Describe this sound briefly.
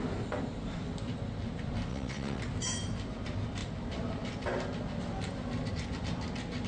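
A large hand-twisted spice mill grinding, giving a long run of rapid rough clicks over a low steady hum.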